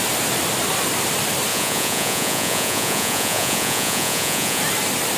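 Steady, unbroken rush of a waterfall swollen with monsoon rain, its muddy floodwater pouring over flat rock slabs.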